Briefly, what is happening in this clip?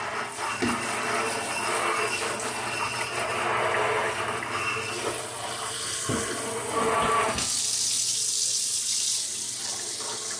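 Kitchen faucet running into a stainless steel sink while vacuum cleaner filters are rinsed under the stream by hand.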